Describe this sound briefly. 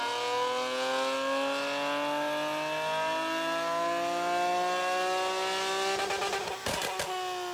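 Nissan 370Z's 3.7-litre V6 through an Armytrix cat-back exhaust, on a chassis dyno.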